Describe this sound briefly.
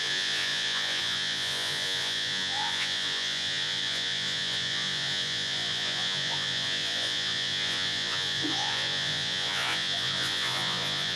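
Steady insect chorus, an unbroken high trilling that holds at one level, with a few faint clicks and small chirps over it.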